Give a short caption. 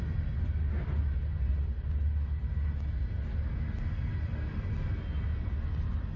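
Freight cars of a manifest train rolling past at close range: a steady, loud low rumble of steel wheels on the rails.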